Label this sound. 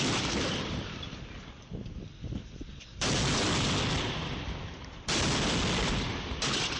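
cannon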